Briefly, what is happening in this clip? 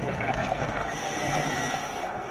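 Scuba regulator breathing underwater.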